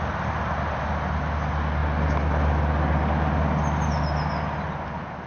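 Scania R500 timber truck's V8 diesel engine driving off, a steady low drone that fades near the end.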